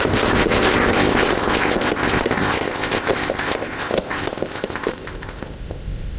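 Audience applauding: dense clapping at first that thins to scattered single claps and dies away about five seconds in.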